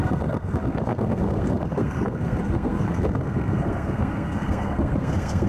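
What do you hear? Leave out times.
A moving road vehicle heard from on board.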